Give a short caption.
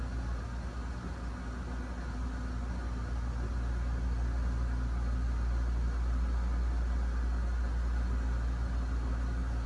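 A 1993 ABB N5 electric railcar running.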